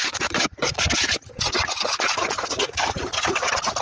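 Mason's trowel scraping and spreading cement mortar over brickwork: a run of rough, gritty scrapes and strokes.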